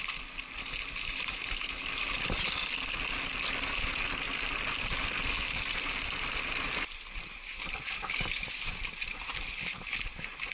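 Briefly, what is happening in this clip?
Trek Superfly mountain bike rolling fast downhill over rough rock and dirt, with wind rushing over the handlebar-mounted microphone and a run of knocks and rattles from the bike hitting bumps.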